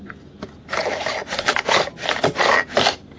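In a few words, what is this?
packaging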